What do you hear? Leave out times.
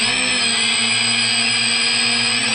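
DJI F330 quadcopter's brushless motors and propellers whining steadily in flight, heard close up from a camera on the frame, the pitch wavering slightly as the throttle changes.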